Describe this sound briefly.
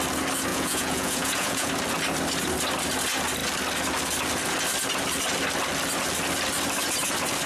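New Holland TM175's six-cylinder diesel engine pulling a Kverneland plough under load.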